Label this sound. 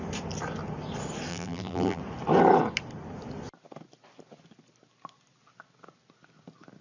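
dog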